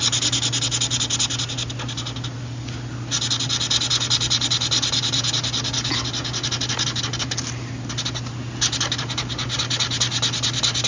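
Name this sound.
marker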